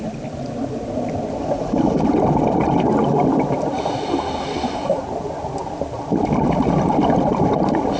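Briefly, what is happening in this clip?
Scuba breathing through a regulator underwater.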